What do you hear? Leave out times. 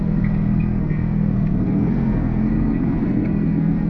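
Polaris RZR side-by-side engine running under way on a rough trail, recorded from on board.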